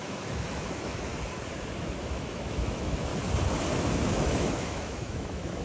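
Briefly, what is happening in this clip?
Surf washing onto a sandy beach, with wind buffeting the microphone.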